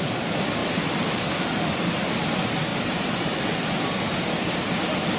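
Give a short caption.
Waterfall running hard over sandstone ledges into a plunge pool: a steady, even rush of water.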